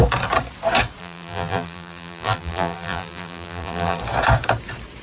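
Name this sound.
balloon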